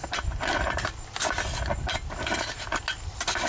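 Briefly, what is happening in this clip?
Irregular clicks, taps and knocks of metal as a drinking fountain's bubbler head is gripped, twisted and set in place by hand, over a low steady rumble.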